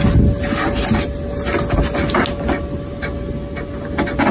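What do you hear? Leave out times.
Kittens scrambling about in a cardboard box.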